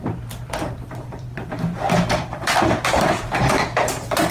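Plastic Graco Blossom infant seat being handled and lifted: a few faint clicks, then from about two seconds in a string of louder knocks, rattles and scrapes, the loudest just under three seconds in.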